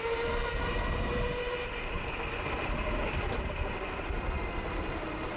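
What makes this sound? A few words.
electric go-kart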